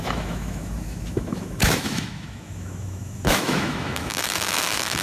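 Consumer aerial firework going off: two sharp bangs about a second and a half apart, then a burst of dense crackling near the end as the red star shell spreads its sparkling trails.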